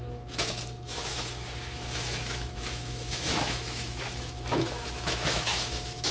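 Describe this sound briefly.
A thin plastic grocery bag rustling and crinkling as it is handled.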